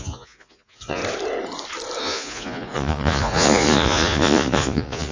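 Close-miked wet eating sounds: a person chewing and slurping katla fish head and rice, with dense sticky smacks and crackles. After a brief pause about half a second in, they grow louder in the second half.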